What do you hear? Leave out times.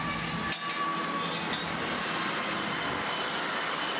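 Metal spatula clanking and scraping against a flat iron griddle and a steel plate, in clusters of sharp knocks.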